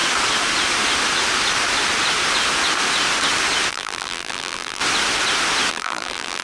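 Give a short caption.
Wooden beams knocking together in a few scattered sharp clacks as timber is handled on a log house frame.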